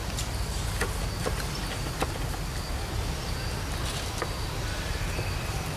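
Outdoor ambience of faint insect buzzing with scattered light ticks over a steady low rumble; about six seconds in a burst of rustling starts as the camera is moved through the vegetation.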